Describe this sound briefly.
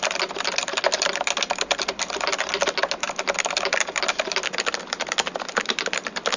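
Fast, steady typing on a Leopold keyboard with Topre switches, its sliders and stabilisers lubed and its alpha keys without silencing rings.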